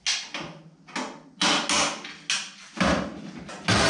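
Hand wrench clanking and knocking against stuck nuts, about eight separate sharp metal knocks, the heaviest one near the end.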